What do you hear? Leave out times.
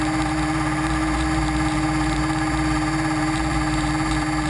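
Align T-Rex 550E electric RC helicopter in flight, heard from a camera mounted on the aircraft: its motor, gears and rotor make a loud, steady drone of several held tones, the pitch sagging slightly a couple of times.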